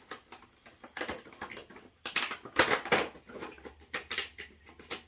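Irregular clicks and crackles of plastic toy packaging being handled, loudest about one and a half to two and a half seconds in.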